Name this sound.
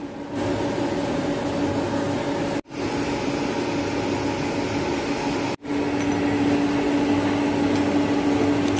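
electric motor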